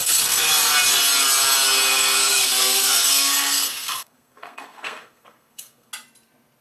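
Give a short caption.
A Northern Industrial 4-1/2" angle grinder cutting into a steel mower deck.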